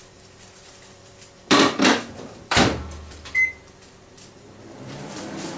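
Panasonic microwave oven being loaded and started: a few clunks as the door is shut about one and a half to two and a half seconds in, one short button beep, then the oven starts up and hums steadily.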